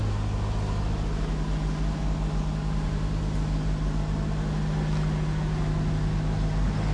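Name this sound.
traffic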